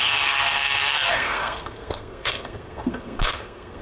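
Cordless electric screwdriver whirring as it backs out a laptop's bottom-panel screw, winding down about one and a half seconds in. Then a few light clicks and one sharp knock about three seconds in as the plastic panel is worked loose.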